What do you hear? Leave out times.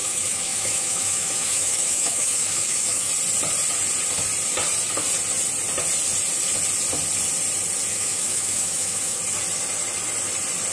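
Raw chicken pieces sizzling in hot oil in a steel pot, with the hiss starting as the meat goes in and running on steadily while a wooden spatula stirs it, giving a few light knocks against the pot.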